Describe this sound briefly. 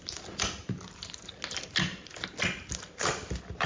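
Hands squishing and kneading a big mass of mixed slime studded with beads, giving a string of irregular wet clicks and pops.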